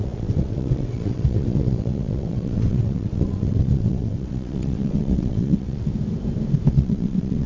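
Thunder rumbling continuously in a thunderstorm, a deep rolling rumble that swells and ebbs without a sharp crack, over a faint hiss of rain.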